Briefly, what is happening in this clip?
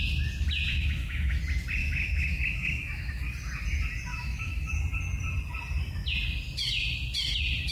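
A songbird calling in three bouts, each a quick series of short, sharply falling high notes. Under it runs a steady low rumble.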